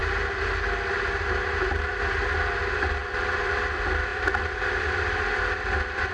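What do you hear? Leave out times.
Deutz-Fahr Agrosun tractor's diesel engine running steadily under way.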